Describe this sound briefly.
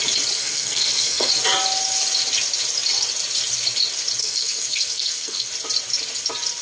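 Garlic frying in hot oil in a steel wok, a steady sizzle that slowly fades, with a few clinks of a metal spatula against the wok.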